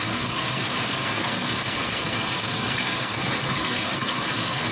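Bathroom water running steadily into the tub, a constant even hiss. It is being run warm before a shower.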